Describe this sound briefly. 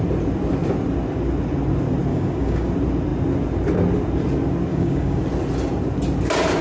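Helium hissing out of a cylinder's balloon-inflator valve as latex balloons are filled: three bursts.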